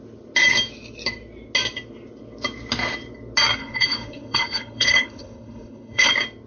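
Metal fork and knife clinking and scraping against a ceramic plate while cutting a slice of pie: about a dozen sharp, irregular clinks.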